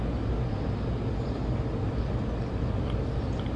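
Steady low background rumble, with a few faint ticks in the last second.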